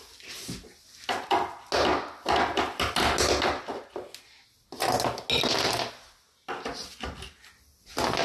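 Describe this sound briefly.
Irregular knocks, clatter and scraping from a white cabinet's panels and loose metal hinges being handled, coming in short bursts with brief quiet gaps.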